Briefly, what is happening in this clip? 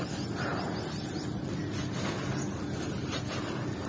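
Hands crushing moulded balls of dry sand and fine gravel: a gritty crunching and crumbling, with grains pouring and trickling through the fingers.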